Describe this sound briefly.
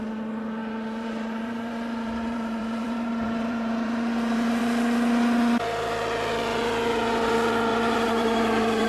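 Radio-controlled scale model Eurocopter EC-120B helicopter in flight.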